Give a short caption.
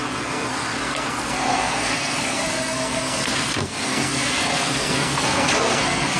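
A few sharp clicks and knocks from a car's interior door trim panel as it is worked loose by hand, over a steady workshop hum.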